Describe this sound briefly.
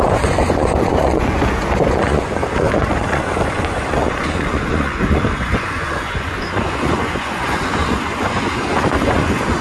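Wind buffeting a moving camera microphone: a dense, unpitched rumble.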